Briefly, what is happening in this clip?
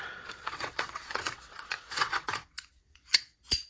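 Hands handling small hard items on a tabletop.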